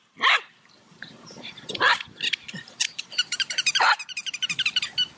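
Cavalier King Charles spaniel barking during play with its owner, three short barks about two seconds apart, with quick light clicking in between.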